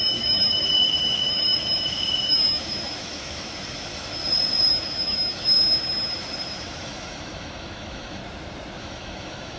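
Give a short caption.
Rhaetian Railway narrow-gauge train heard from aboard: a loud low rumble of the carriage running along, with wind noise.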